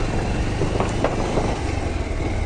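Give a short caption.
Motorcycle engine running at low speed while the bike rolls over a wooden plank bridge, the loose boards knocking under the tyres several times.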